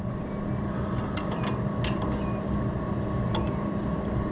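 A handful of light, irregularly spaced clicks and taps of hand tools working at a stubborn fastener, over a steady background hum.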